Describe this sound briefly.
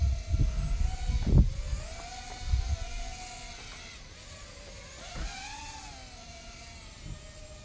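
Walkera Rodeo 110 mini quadcopter's brushless motors and small props whining in flight, the pitch rising and falling with the throttle. The pilot puts this slightly unusual noise down to the size of the props and motors.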